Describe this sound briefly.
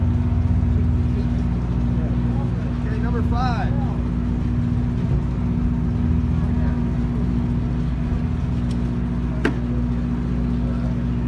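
Large charter boat's engines idling at the dock: a steady low drone with a constant hum, unchanging throughout.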